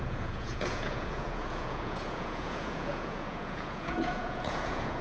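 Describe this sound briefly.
Pickup ice hockey play: a steady scrape and hiss of skates on the ice.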